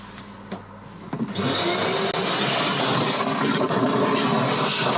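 Wet vacuum (ordinary shop wet/dry vac) sucking shallow bilge water out of a boat's bilge through its hose nozzle. It comes on with a steady, loud hiss about a second in and stops just before the end.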